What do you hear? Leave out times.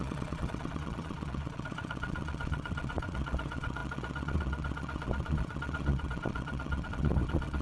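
Kubota ZT155 single-cylinder diesel of a two-wheel walking tractor running under load as it pulls a trailer of rice sacks through mud.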